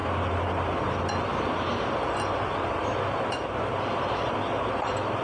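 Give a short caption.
A steel spoon stirring dry flour in a glass bowl.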